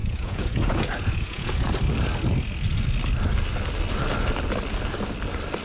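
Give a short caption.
Mountain bike being ridden over a rough forest trail: a steady rumble of tyres on the ground, with scattered clicks and rattles from the bike.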